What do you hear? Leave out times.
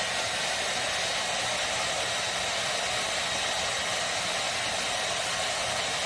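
Hand-held hair dryer running steadily: a loud, even rush of air with a thin high whine.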